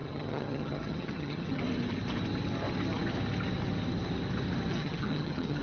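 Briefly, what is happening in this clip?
Steady mechanical drone of running machinery, a constant hum and hiss with a thin, high, unchanging whine over it.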